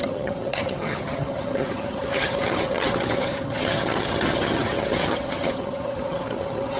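Thin plastic bag crinkling and rustling as flatbread is pulled out of it and handled, a run of small crackles with a sharper crackle about three seconds in. A steady tone runs underneath.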